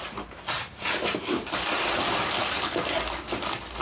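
A hand rummaging through a cardboard box of snack packets: rustling and crinkling of plastic wrappers against cardboard, getting louder about two seconds in.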